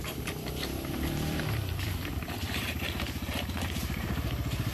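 Motorcycle engine running with a fast, even putter that grows louder near the end, after a brief rise in pitch about a second in.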